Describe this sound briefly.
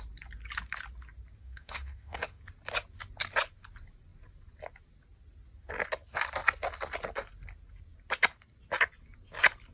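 Hands squeezing and kneading thick lather from a bar of Pears glycerin soap over a bowl of soapy water: wet squelches and the fine crackle of foam.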